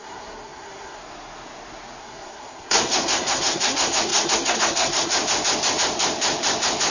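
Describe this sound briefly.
Rifle firing fully automatic in an indoor range.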